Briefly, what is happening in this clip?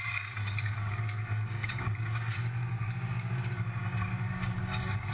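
Rally car engine running hard on a gravel special stage, heard from inside the stripped cabin; the revs rise and fall, with a constant rattle of gravel and road noise against the body.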